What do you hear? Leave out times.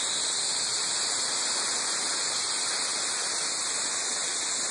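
F-15E Strike Eagle's twin turbofan engines running as the jet taxis past.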